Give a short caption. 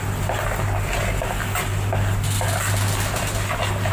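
Spoon stirring sugar into custard in a pot.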